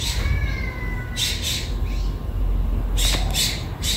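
A bird giving short harsh calls, mostly in pairs, a few times, with a faint thin whistle about half a second in, over a steady low rumble.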